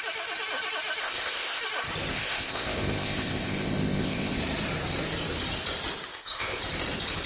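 Jaguar 4.2-litre DOHC straight-six being cranked by its starter motor, catching about two seconds in and running, with a brief stumble a little after six seconds. On its newly fitted carburettors it is only starting to take fuel, and the crew suspect the carburettor jets may need opening up.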